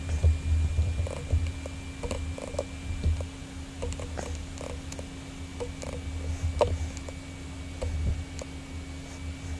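Scattered, irregular clicks of a computer mouse being worked at a desk, one sharper click about two-thirds of the way through, over a steady low electrical hum.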